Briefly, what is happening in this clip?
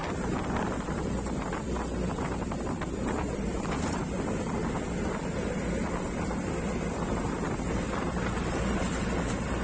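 Wind buffeting the microphone with steady road and engine noise from riding in a moving vehicle.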